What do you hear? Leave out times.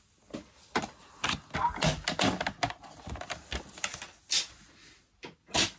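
Irregular clicks and taps as a plastic paper trimmer and cut cardstock are handled and set down on a cutting mat.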